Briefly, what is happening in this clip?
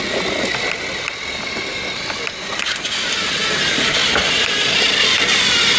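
Battery-powered Trackmaster toy train motors whirring as the engines run on plastic track, with wheel rattle.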